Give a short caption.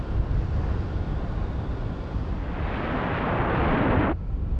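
Wind rushing over the microphone in flight under a paraglider: a steady low rumble.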